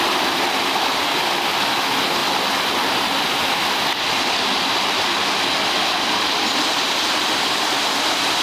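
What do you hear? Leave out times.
Rushing water of a mountain stream and its small waterfall cascades, a steady dense roar.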